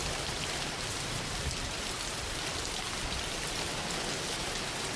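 Steady rainfall, soft and even, with faint scattered drop ticks.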